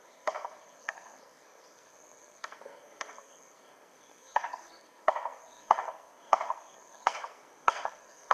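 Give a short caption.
Hammer blows on a felling wedge driven into the back cut to push the tree over, heard from a distance.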